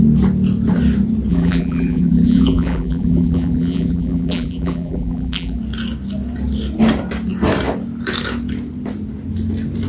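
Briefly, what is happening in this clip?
Close-up chewing and biting of fried chicken and fried tofu, with many short wet mouth clicks and smacks, over a steady low hum.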